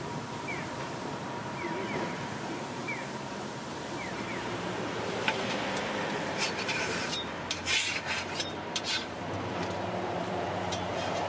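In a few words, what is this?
spatula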